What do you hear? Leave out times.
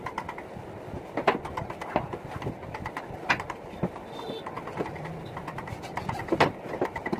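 Irregular knocks and clatter of particle-board panels being handled and fitted together.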